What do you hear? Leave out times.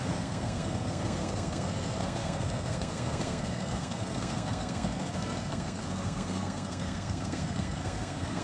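Bimo Extreme rice combine harvester running steadily while it cuts and threshes rice: a constant low engine hum under a dense mechanical rattle.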